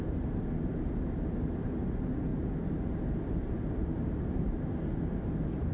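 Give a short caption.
Steady road and tyre noise with engine hum inside a car cabin as the car cruises along a multi-lane road.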